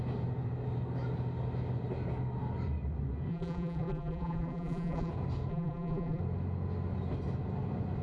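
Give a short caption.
Diesel railcar running along the line, heard from inside the car: a steady engine drone with a thin whine that slowly rises in pitch, and occasional clicks from the wheels on the rails.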